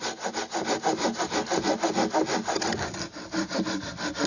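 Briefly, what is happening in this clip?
A folding garden saw, its teeth sharpened on both sides, cutting through a dry log by hand in fast, even back-and-forth strokes.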